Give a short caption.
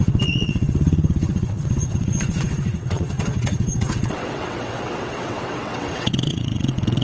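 Small motorcycle engine labouring up a steep rutted dirt trail, with a rapid, even firing beat.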